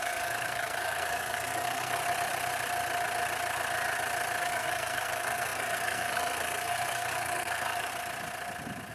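A jeep's engine idling steadily at close range, with a steady high tone over it; the sound fades out near the end.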